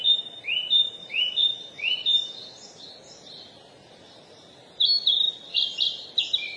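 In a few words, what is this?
songbird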